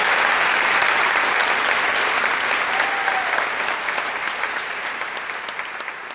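Audience applauding: many hands clapping at once, strongest at the start and gradually dying away.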